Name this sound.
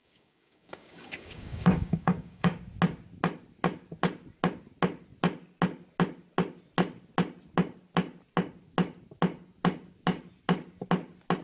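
brick knocking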